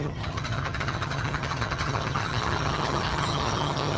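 Mine-train roller coaster cars running along the track at speed: a steady rumble and rattle of the wheels, with a thin high whine above it.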